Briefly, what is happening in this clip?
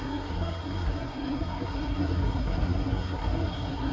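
A BNSF SD70MAC diesel-electric locomotive running at speed close alongside, heard from a pacing car: a steady heavy engine rumble with wheel and rail noise.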